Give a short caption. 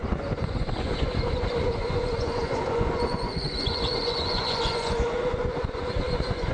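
Go-kart running flat out from the driver's seat: a dense rumble with a motor whine that rises and falls with speed, and short high tyre squeals several times through the corners.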